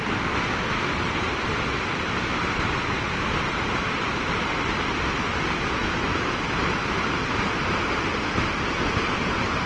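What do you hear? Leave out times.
Large waterfall: heavy water falling and crashing onto rock, a steady, loud, even rush with no let-up.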